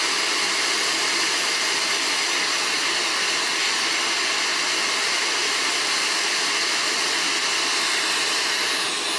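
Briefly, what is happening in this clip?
JBC hot-air rework station blowing a steady hiss of hot air at 400 °C and 80% airflow onto a phone's CPU to melt its solder and lift the chip off the board.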